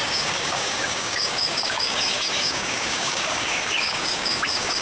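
High-pitched chirping from a small calling animal, pulsed notes about six a second in short trains that come three times, with a few faint clicks beneath.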